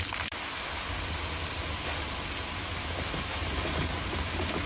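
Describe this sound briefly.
Garlic cloves and green chillies sizzling in hot oil in a wok.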